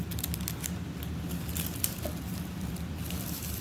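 Small clear plastic baggie of stickers crinkling as it is handled. There are scattered light clicks and rustles, most of them in the first second.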